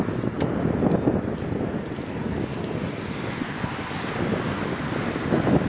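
Wind buffeting a phone microphone while cycling: a steady, flickering low rumble.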